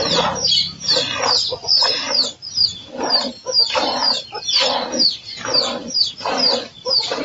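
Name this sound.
cow milking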